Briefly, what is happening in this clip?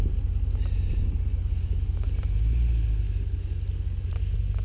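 Dodge Ram 2500 Power Wagon driving on a snow-covered road, a loud low rumble picked up by a camera mounted low on the outside of the truck.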